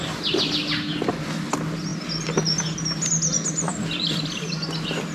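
Small birds singing, with bursts of quick high chirps and trills coming several times, over footsteps on the pavement and a low steady hum.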